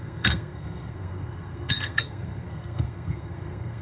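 A metal spoon clinks against a small glass bowl while scooping cornstarch: one clink about half a second in, then a quick cluster of three around two seconds in.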